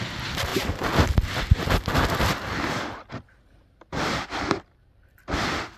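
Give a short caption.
Handling noise on a phone's microphone: a long stretch of rubbing and rustling with a few knocks.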